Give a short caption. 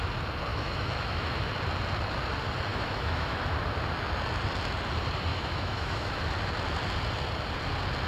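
RS-25 liquid-hydrogen/liquid-oxygen rocket engine firing at steady thrust during a long-duration hot-fire test: a dense, unbroken rushing noise with a strong low rumble and no change in pitch or level.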